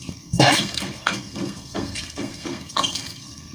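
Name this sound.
stirring pot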